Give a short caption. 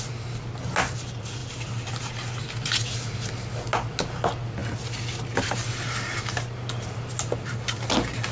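Cardstock being handled and laid down on a craft mat: scattered paper rustles and light taps, a few sharper clicks among them, over a low steady hum.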